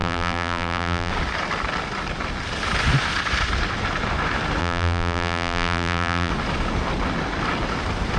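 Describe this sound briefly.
Wind rushing over the microphone and skis sliding and scraping on the piste snow during a downhill run. The noise is steady.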